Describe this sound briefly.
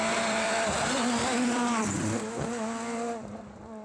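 Rally cars on a tarmac special stage, engines revving hard, the pitch rising and falling through gear changes and braking as the cars pass one after another.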